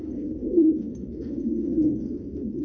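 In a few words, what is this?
pigeon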